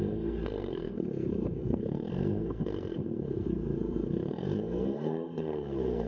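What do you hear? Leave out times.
10th-gen Honda Civic hatchback Sport's 1.5-litre turbocharged four-cylinder, breathing through a Borla S-Type exhaust and Megan Racing downpipe, being free-revved while parked.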